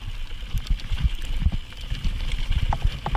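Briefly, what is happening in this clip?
Mountain bike descending a rough dirt trail: the bike rattles and clatters over rocks and ruts in dense, irregular knocks, with wind buffeting the microphone in a heavy low rumble.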